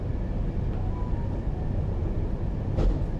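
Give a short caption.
Inside an MTR SP1900 (IKK) metro car standing at the platform, with a steady low rumble.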